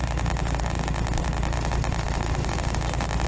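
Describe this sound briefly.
Honda Revo F1 motorcycle's 110 cc single-cylinder engine running while riding along, heard with wind and road noise on the microphone.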